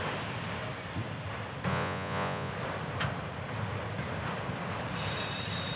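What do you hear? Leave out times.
Autorack freight cars rolling slowly past on a switching move, with the steady rumble of steel wheels on rail.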